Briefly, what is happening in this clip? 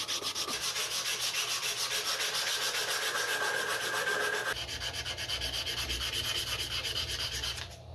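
A strip of sanding cloth is pulled back and forth, shoe-shine style, over a carved maple lure body to round it, in quick, even rasping strokes.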